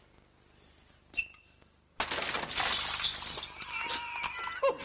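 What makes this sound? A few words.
crash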